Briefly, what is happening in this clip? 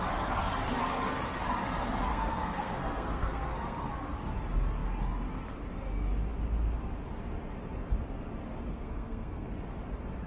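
Outdoor city street ambience: a steady hum of surrounding traffic and town noise.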